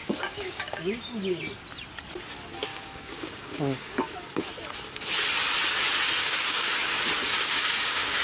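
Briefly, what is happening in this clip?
A metal ladle scrapes and clinks in a metal karahi as spiced fried onions are stirred.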